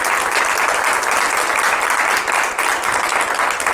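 Audience applauding: many people clapping together, easing off near the end.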